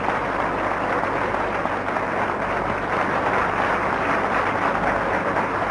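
Audience applauding steadily, heard on an old tape recording with a faint low hum.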